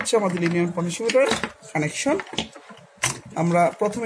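A man talking in Bengali, with a few sharp clicks from wires and test leads being handled.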